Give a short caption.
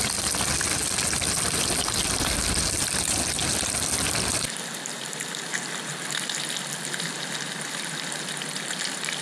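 Breaded trout pieces sizzling and crackling in hot oil in a small pan, mixed with the rush of running creek water.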